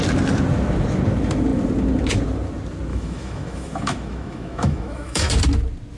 heavy door open close outside to inside
A heavy-duty studio door opening and closing from outside in the loud hallway to inside the studio.
open, loud, heavy, close, closing, opening, quiet, hallway, thud, door, iron, studio